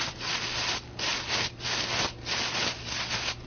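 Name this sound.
plastic bag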